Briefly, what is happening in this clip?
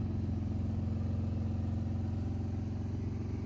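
An engine idling steadily, a low even hum, with a few faint clicks.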